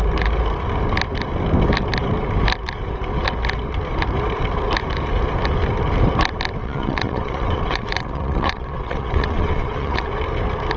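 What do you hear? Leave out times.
Wind rushing over a bike-mounted camera while the bicycle rolls along.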